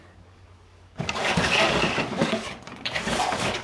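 A clear plastic advent calendar case holding tea lights and votives being turned over by hand. About a second in, a dense run of plastic crackling and knocking starts and lasts over two seconds, with a brief lull near three seconds.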